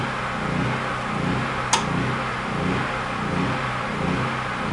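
Low machine hum from running power equipment, wavering with a regular wobble, with a single sharp click about one and a half seconds in.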